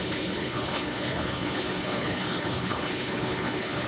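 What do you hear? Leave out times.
CNC router spindle running steadily with a whine while its small carving bit mills a wooden block, roughing out a stepped 3D relief.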